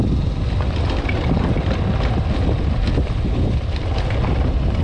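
Motorcycle riding slowly over a rough, rocky dirt road: a low, steady engine rumble with wind buffeting the microphone, and scattered short clicks and knocks as the bike jolts over the ground.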